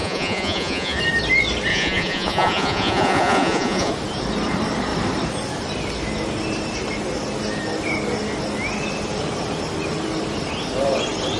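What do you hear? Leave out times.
Garden ambience: birds chirping now and then over a steady high insect trill.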